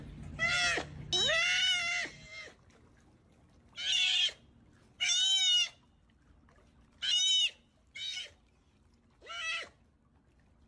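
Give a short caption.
Sea otter crying.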